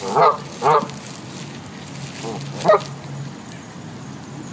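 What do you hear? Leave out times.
Canada geese honking.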